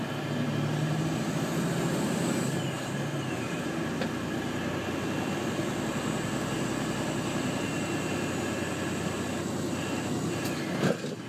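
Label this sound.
diesel engine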